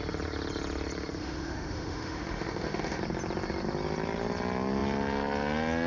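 Radio-controlled aerobatic model airplane's engine and propeller droning, the pitch rising and the sound growing louder over the second half.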